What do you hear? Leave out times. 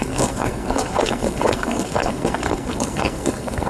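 Close-miked biting and chewing of pan-fried hotteok dumplings.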